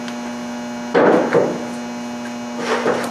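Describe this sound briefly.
Steady electrical mains hum, with scattered metallic clicks and knocks from a hand-lever arbor press and the parts on it as a tapered roller bearing cup is pressed into place.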